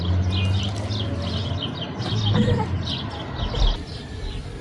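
Small birds chirping, with many short, quick chirps overlapping, over a low steady hum. There is a single sharp tap about two and a half seconds in.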